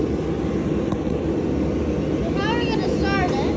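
A steady low drone, like a machine running, throughout. It is joined near the end by two short high-pitched voice calls.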